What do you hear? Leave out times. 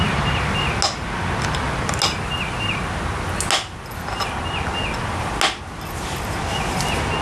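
Pressure flaking a Texas tab flint preform with a copper-tipped flaker.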